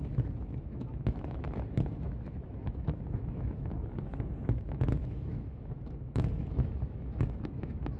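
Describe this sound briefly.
Aerial fireworks bursting in a dense run of sharp bangs and crackling over a continuous low rumble.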